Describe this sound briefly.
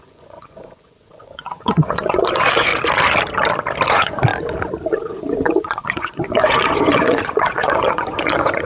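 Underwater sound: a few faint scattered clicks.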